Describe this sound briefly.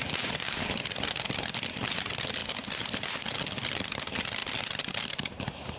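Small category 1 firework fountains hissing as they spray sparks, with fine crackling throughout.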